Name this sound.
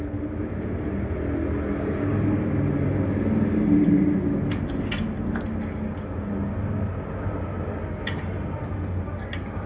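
gas burner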